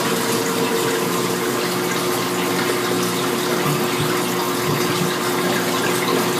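Steady running, splashing water from a large aquarium's circulation, with a faint steady hum under it.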